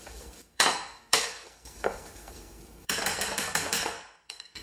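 Metal spoon mixing smashed potatoes in a glass bowl, knocking against the bowl's side. There are two sharp knocks about a second in, then a quick run of clinks and scrapes a little after three seconds.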